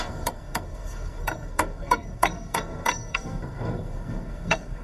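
Hand hammer striking steel at a truck's differential pinion nut in quick, ringing metallic taps, about three a second, pausing briefly past the middle and resuming near the end: a nail fitted through the nut in place of a cotter pin is being bent over to lock it.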